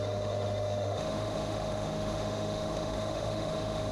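Small outboard motor pushing an inflatable dinghy along at slow trolling speed, running steadily. Its note steps up slightly about a second in.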